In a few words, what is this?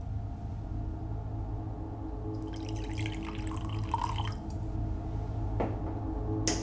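liquid pouring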